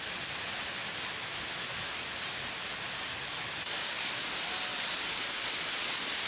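Steady rush of a waterfall pouring onto rocks. About halfway through, the sound changes abruptly: a high hiss drops away and the rush becomes a little quieter.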